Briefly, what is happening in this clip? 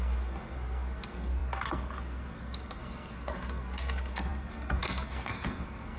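Plastic and metal trim-removal tools being handled: irregular clicks and knocks, over a low steady rumble.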